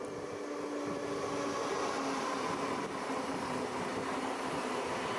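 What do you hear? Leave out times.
A Siemens electric multiple unit regional train running past, a steady rush of wheels and running gear with the humming of its electric traction drive, whose tones slowly fall in pitch.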